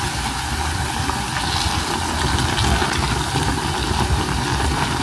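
Hot oil sizzling steadily with faint crackles around vegetable fritters (bakwan) deep-frying in a small pot.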